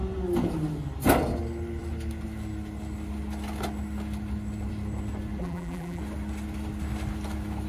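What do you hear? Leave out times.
Rear-loader garbage truck running steadily while its hydraulic packer cycles, pulling a mattress into the hopper.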